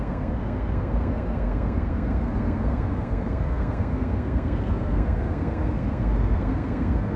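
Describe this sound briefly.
Steady distant city road traffic: a continuous low rumble and hiss.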